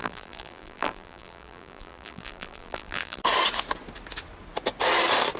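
Small cordless screwdriver running in two short bursts, about three and a half and about five seconds in, driving in bolts. Light clicks and one sharp click come first as the tool and parts are handled.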